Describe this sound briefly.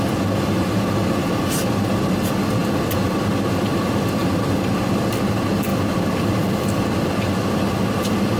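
Steady hum of an idling vehicle engine and air-conditioning blower inside a parked truck's cab, unchanging throughout, with a few faint clicks.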